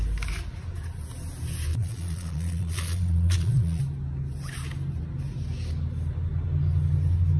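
Soft rustling and sliding of paper and plastic packaging as a screen protector in its paper sleeve is taken out of a phone box, with a few brief scrapes over a low steady hum.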